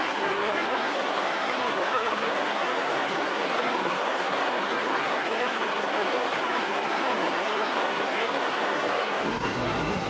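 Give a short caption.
Rushing river water, a steady hiss of current.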